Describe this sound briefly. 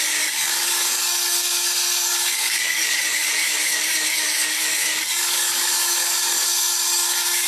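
Granberg 12-volt bar-mounted chain grinder running without a break, its small grinding stone sharpening chainsaw cutter teeth.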